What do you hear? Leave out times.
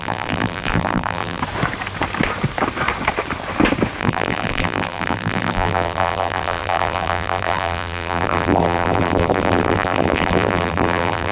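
Horses' hooves clopping.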